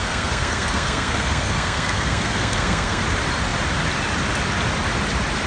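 Steady storm rain falling: an even hiss with a few faint drop ticks.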